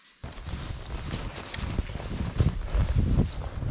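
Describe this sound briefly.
Crunching and scraping of boots on broken glacier ice and snow, with clothing rustle, in a run of short crackling strokes.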